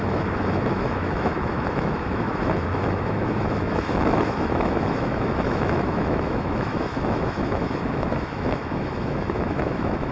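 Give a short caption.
Wind buffeting the microphone of a camera mounted on the roof of a moving car, over the car's engine hum and road noise as it drives along.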